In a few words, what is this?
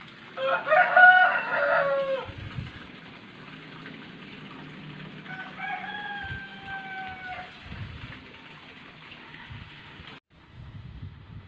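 rooster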